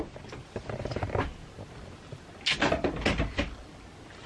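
A few sharp knocks and clatters, bunched together about three seconds in, over faint rustling.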